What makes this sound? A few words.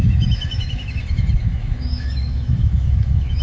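bird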